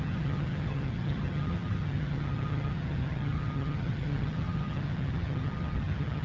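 Steady outdoor background noise: a low rumble with a lighter hiss over it and a faint thin high tone that comes and goes.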